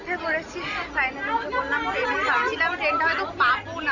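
A woman talking close to the microphone, with other people chattering behind her and a low steady rumble underneath.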